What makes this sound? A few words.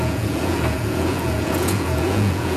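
vehicle engine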